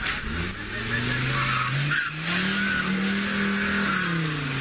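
Land Rover Defender's engine revving under load as it drives up out of a mud pit: the pitch climbs, dips briefly about two seconds in, climbs again and holds high, then falls away near the end.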